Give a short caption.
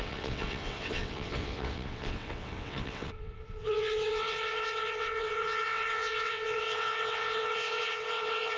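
Wooden passenger coaches rolling past close by, their wheels clattering over the rail joints.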